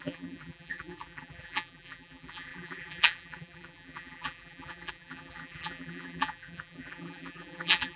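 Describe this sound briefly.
Hex key working the mounting bolts of a motorcycle rear brake master cylinder: scattered light metallic clicks and ticks as the key turns and shifts in the bolt heads.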